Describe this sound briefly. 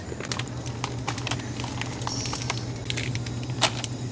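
Plastic food packets crinkling and crackling as they are picked up and handled, in many short sharp crackles, over a steady low hum.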